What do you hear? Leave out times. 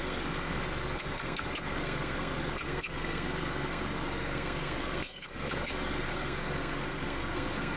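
Car engine idling, heard from inside the cabin as a steady hum.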